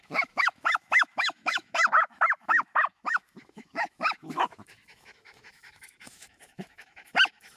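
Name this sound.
dog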